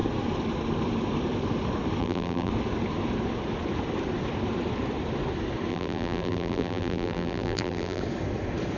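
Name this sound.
water waves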